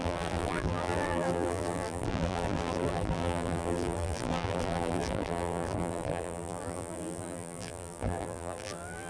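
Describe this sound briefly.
Aerial firework shells bursting in rapid, overlapping succession.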